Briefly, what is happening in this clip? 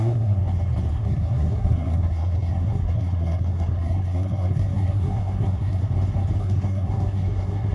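Chevy 389 cubic-inch small-block stroker V8 running steadily at a raised idle just after a cold start, with no choke and a big cam. It fires and keeps running now that the Davis Unified Ignition distributor's internal ground fault is fixed.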